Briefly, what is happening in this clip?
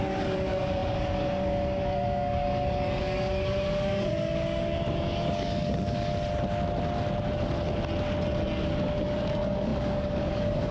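Triumph Daytona 675 sport bike cruising at a steady speed, its engine note running under a constant rush of wind on the camera mic.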